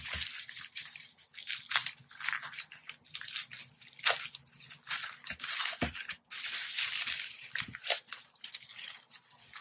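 Bubble-wrap packaging crinkling and rustling as it is handled and pulled open by hand, with a sharp click about four seconds in. It thins out near the end.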